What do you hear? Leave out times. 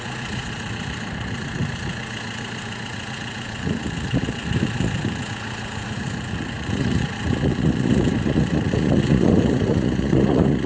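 Twin General Electric F404 jet engines of a McDonnell Douglas F-18 Hornet running at ground idle.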